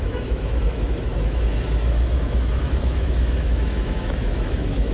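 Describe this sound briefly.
Steady low engine and road rumble from inside a vehicle moving through dense traffic.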